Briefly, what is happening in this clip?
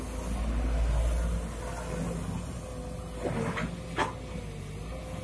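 Sumitomo SH210 hydraulic excavator running.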